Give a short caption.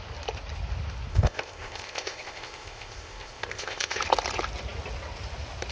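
Banana slices dropping off an enamel plate into a pot of hot coconut milk, a scatter of small plops and splashes in irregular clusters, with wind rumbling on the microphone now and then.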